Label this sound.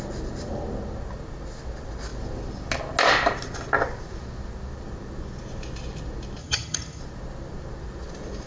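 carving knife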